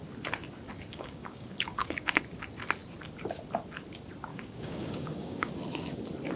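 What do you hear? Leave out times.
Close-miked chewing and mouth sounds of someone eating chocolate and green tea crepe cake, with a fork cutting into the cake. Sharp small clicks run throughout.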